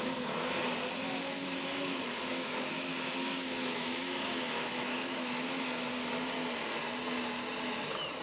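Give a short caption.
International Harvester super stock pulling tractor's diesel engine at full power, holding a steady high pitch as it drags the weight-transfer sled down the track.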